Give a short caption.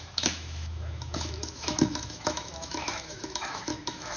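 A puppy splashing and lapping in its water bowl: irregular small splashes, laps and clicks against the bowl.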